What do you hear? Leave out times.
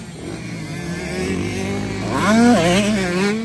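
Motocross bike engines revving hard and changing pitch with the throttle.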